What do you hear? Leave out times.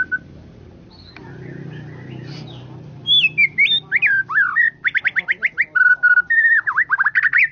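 White-rumped shama singing: clear whistled notes and sweeping phrases broken by fast, even trills of repeated notes.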